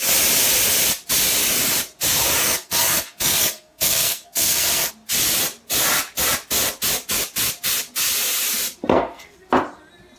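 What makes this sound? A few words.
compressed air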